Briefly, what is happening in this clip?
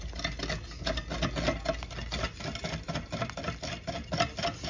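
Metal wire whisk beating eggs, milk and cocoa mix in a bowl.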